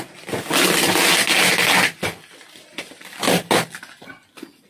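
Packing tape ripping away from a cardboard parcel wrapped in plastic, with the wrap crinkling: one long tearing rustle, then a few shorter rips about three and a half seconds in.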